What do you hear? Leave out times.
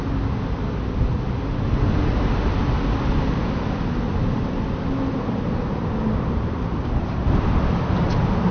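Steady low rumble of road traffic.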